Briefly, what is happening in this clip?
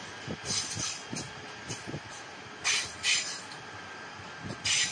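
KTM Komuter electric train running past and moving away along the tracks: a steady rumble of wheels on rail, broken by irregular low knocks and short, sharp high clicks as the wheels cross rail joints and points.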